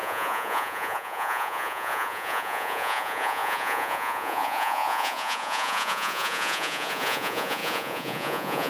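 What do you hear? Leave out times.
Jet trainer flying a display pass.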